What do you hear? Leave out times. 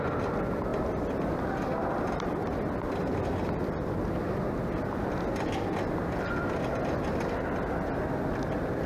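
Airport baggage trolley being pushed along.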